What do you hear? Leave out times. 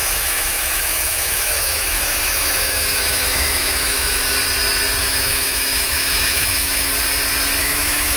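Angle grinder with a thin 0.4 mm, 100 mm cutting blade, mounted on a grout-cutting guide, running at full speed while it is pushed along a joint between floor tiles. Its motor note wavers slightly as the blade cuts.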